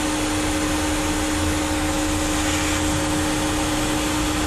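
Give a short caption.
Hot air rework station blowing a steady airy hiss over a laptop motherboard, with a steady hum underneath, while a component is soldered. The hiss grows and fades several times as the airflow shifts.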